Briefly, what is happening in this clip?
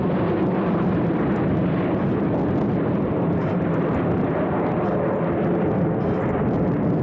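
Aermacchi MB-339 jet trainers' single Viper turbojets flying past in formation: steady, loud jet noise.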